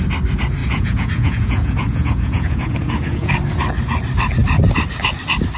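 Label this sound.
dog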